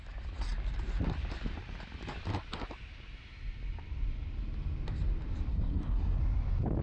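Road and engine noise inside a moving car's cabin: a steady low rumble, with a few short sharp knocks, the loudest near the end.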